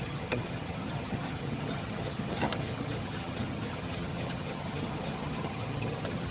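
Light metallic clicks and scraping as axle-flange bolts are threaded in by hand on a Ford F250's full-floating rear axle hub, with a few sharper ticks near the start, about half a second in and about two and a half seconds in.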